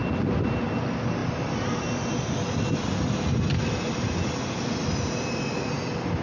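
CRH high-speed electric train standing at the platform, its equipment giving a steady whooshing hum with a brighter hiss in the middle. A faint high beep repeats now and then, and there is a sharp click a little under three and a half seconds in.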